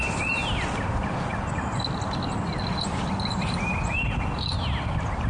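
Birds chirping in short repeated phrases over a steady low rumble, with a couple of low thumps near the end.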